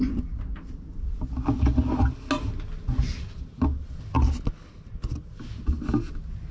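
A string of irregular knocks and soft thumps, the sharpest about two and a half seconds in and about four and a half seconds in, over a low rumble and rustle.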